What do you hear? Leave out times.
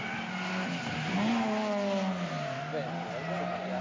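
Car engines on a race circuit, the engine note repeatedly dropping and climbing again as the cars brake and accelerate, with tyre noise and people talking.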